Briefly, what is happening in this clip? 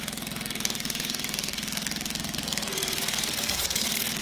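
Riding lawn mower engine running loud and steady.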